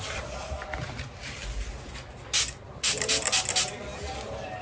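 Short rubbing, hissing noises of pet-care wiping and handling: one a little past two and a half seconds in, then a quick run of several about three seconds in.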